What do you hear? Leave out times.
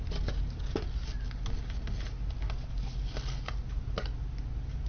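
A steady low electrical hum, with light clicks and taps at irregular intervals, about a dozen in all.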